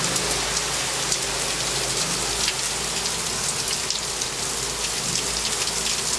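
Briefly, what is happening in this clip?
Heavy rain pouring down in a steady, dense hiss: a summer downpour.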